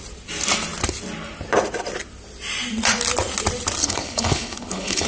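Wet hands pressing and spreading mashed potato mixture in a metal baking pan: soft squishing and rustling, with a few sharp clicks against the pan.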